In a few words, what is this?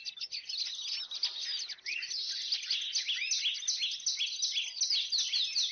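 songbird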